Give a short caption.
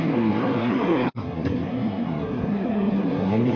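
Engines of several autocross touring cars racing on dirt, revving hard, their overlapping pitches rising and falling with throttle and gear changes.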